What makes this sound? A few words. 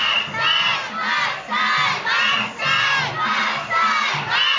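chanting crowd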